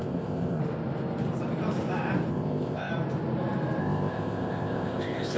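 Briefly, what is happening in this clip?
Inside a Volvo B7TL double-decker bus on the move: a steady drivetrain whine that drifts slowly down in pitch, over road noise and rattling of the body and fittings.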